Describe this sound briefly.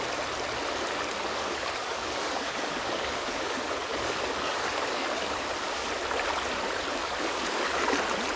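Shallow river rushing steadily over stones in a riffle.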